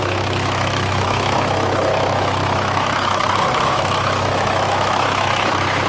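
Drum chipper running with a steady low hum under a rough chipping noise as sawmill offcuts are fed by chain conveyor into the drum. The noise swells briefly near the middle.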